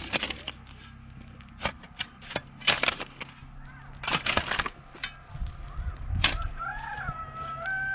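Wood cracking and snapping in a series of sharp, irregular cracks, as branches are broken for building. A rooster crows once, a drawn-out call, from about six seconds in.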